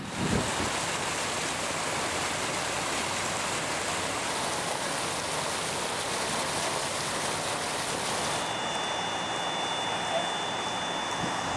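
Floodwater from a broken water main rushing through a street: a steady, even rushing noise. About eight and a half seconds in it turns duller, and two faint steady high tones come in.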